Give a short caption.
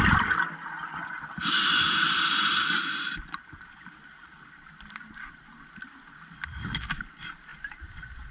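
Underwater breathing of a scuba diver through a regulator.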